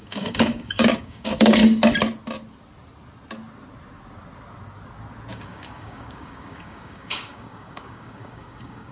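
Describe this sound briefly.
Ice cubes clinking and knocking against the sides of a jug as a spoon stirs a cold drink. There is a short cluster of clinks early on.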